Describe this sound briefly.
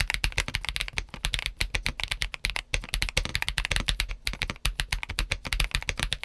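Fast typing on a GAS67 mechanical keyboard with Akko CS Vintage White linear switches, PE foam and ABS doubleshot Cherry-profile keycaps. It gives a poppy, clacky sound: a dense stream of key clicks broken by a few short pauses.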